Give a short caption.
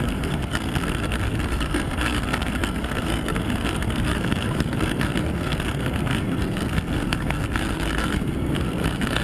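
Wind rushing over the camera's microphone on a fast downhill road descent: a loud, steady, unbroken roar.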